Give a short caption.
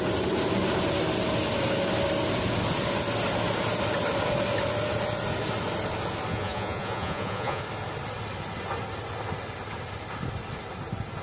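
Large articulated-tractor diesel engines running steadily.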